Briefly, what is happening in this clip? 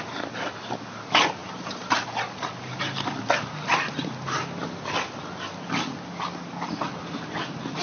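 Two pit bulls play-wrestling, making dog sounds amid many short, sharp sounds of the scuffle.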